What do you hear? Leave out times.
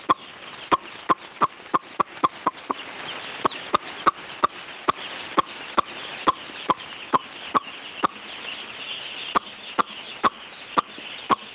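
A shed full of broiler chicks peeping all at once.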